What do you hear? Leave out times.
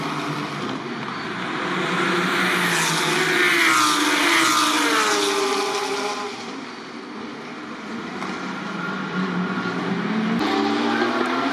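A stream of GT3 race cars passing one after another through a slow corner, each engine note falling as it brakes and rising again as it accelerates away, with gear changes.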